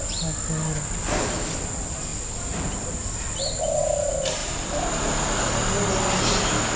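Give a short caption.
A dove cooing in a run of short low coos, with a few quick high chirps from small birds and a steady high whine behind them.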